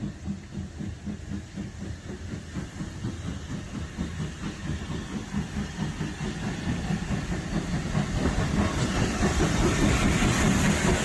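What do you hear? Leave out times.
Steam tank locomotive working past, its exhaust chuffing in a steady rhythm with a hiss of steam.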